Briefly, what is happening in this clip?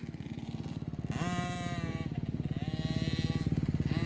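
Several small two-stroke motocross bikes racing, their engines revving up and down in repeated rising and falling whines that overlap as the bikes pass at different distances.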